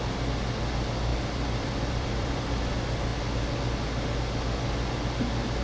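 Steady low hum with an even hiss over it, constant room background noise of the kind a running air conditioner or fan makes.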